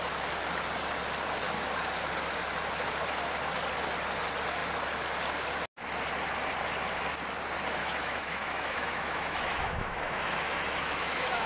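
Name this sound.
river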